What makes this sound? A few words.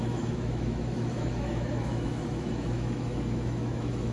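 machinery hum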